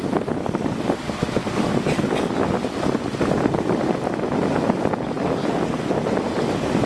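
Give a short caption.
Steady rushing of wind buffeting the microphone, mixed with water washing along the hull of a small boat under way.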